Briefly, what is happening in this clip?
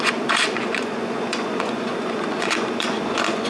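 Irregular small metallic clicks and taps, sometimes several in quick succession, as a socket tool and fingers loosen the nut on an amplifier's speaker binding post. A steady low hum runs underneath.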